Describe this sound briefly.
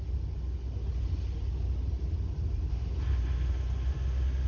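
Steady low engine and road rumble heard from inside a moving vehicle's cabin.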